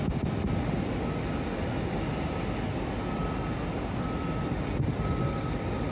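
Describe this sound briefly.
Distant fireworks going off.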